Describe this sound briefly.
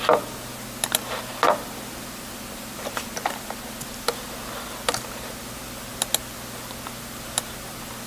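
Computer keyboard keystrokes and mouse clicks, a dozen or so short clicks at irregular intervals.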